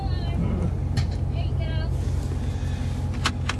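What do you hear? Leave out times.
Pickup truck engine idling with a steady low hum, heard inside the cab as the truck backs slowly up to a trailer hitch.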